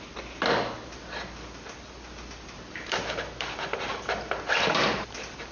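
Chrome fork leg of a 1972 Honda CB750 being pushed up into the triple clamps: a loud metal knock about half a second in, then a run of sharp knocks and scrapes in the second half as the tube is worked into place.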